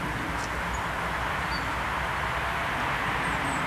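Steady outdoor background noise with a few faint, short, high bird chirps over it.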